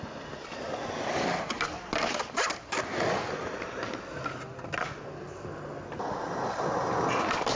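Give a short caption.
Skateboard rolling, with sharp clacks of the board popping and wheels landing.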